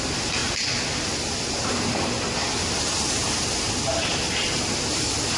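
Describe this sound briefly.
A pan of gravy cooking on a gas stove: a steady hiss while a metal ladle stirs it.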